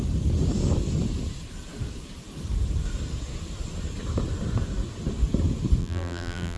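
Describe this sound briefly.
Low, uneven rumble of wind and handling noise on a phone microphone as it is carried up steel stairs.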